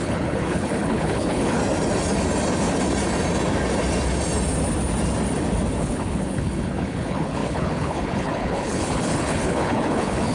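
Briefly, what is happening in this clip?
Freight train cars rolling past on a curve: a steady rumble of steel wheels on rail, with high-pitched wheel squeal coming and going.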